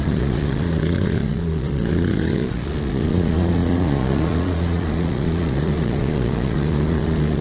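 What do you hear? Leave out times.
Quad bike (ATV) engine heard from on board, running steadily under throttle.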